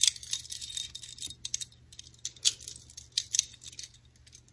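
Metal bangles and beaded bracelets clicking and clinking together as they are stacked by hand: a quick run of light clicks that thins out after about two seconds.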